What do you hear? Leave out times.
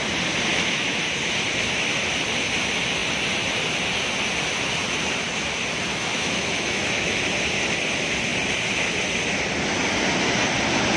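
Waterfall cascading over rock into a pool: a steady, unbroken rush of falling water.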